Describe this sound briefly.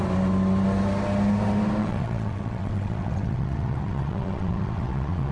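R32 Nissan Skyline GT-R's twin-turbo inline-six running under way, heard from inside the car.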